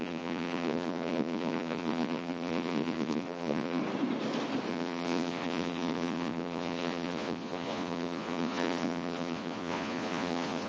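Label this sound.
sled runners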